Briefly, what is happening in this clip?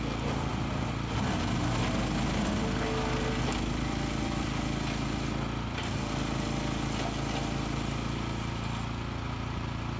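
PRO-14HP wood chipper's 14 hp engine running steadily under load while it chips branches fed into its chute.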